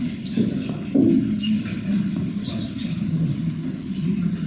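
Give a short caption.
Low, indistinct murmur of voices in a hall.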